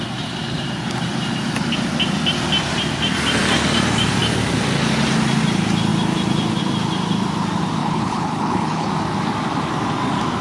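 A motor vehicle engine running steadily, a low hum that grows a little stronger about four and a half seconds in. Runs of high, rapid chirps sound over it between one and a half and three and a half seconds in and again near the end.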